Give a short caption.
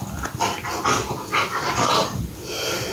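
German Shepherd puppy making short breathy sounds with its nose and mouth.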